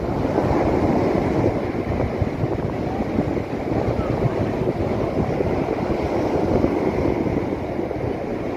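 Sea surf breaking and washing up the beach in a steady rush, with wind buffeting the microphone.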